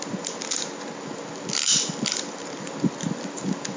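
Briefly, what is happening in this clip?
Long-neck utility lighter's trigger clicked again and again without catching a flame.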